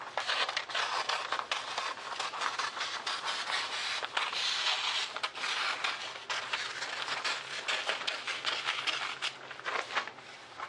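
Scissors cutting through a large paper plan sheet, a steady crackling crunch of paper with many small snips and rustles as the sheet is handled.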